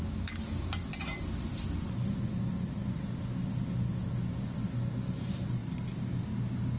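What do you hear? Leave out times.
Kitchen clatter: metal ladle, pans and tongs clinking now and then over a steady low rumble from the gas burners and kitchen.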